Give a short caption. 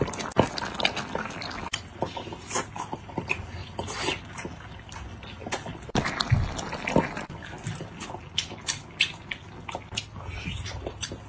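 A glass liquor bottle is handled, with a few sharp clicks and knocks.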